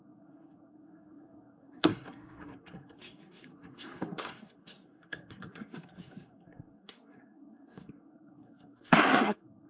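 A cupboard door clacks open, then cans and packets knock and rattle on pantry shelves as they are rummaged through. The door's clack about two seconds in is sharp, and a loud half-second scrape a little after nine seconds is the loudest sound.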